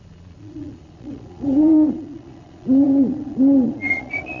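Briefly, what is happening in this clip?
An owl hooting: a series of low, rounded hoots.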